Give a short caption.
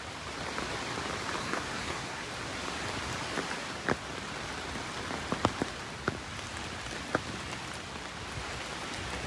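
Hard rain falling as a steady, dense hiss.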